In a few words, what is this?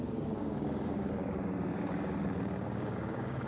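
helicopter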